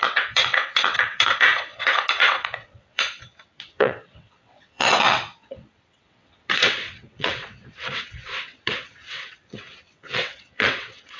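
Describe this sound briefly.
Hand mixing a thick, wet conkie batter of grated pumpkin, coconut and cornmeal in a plastic bowl.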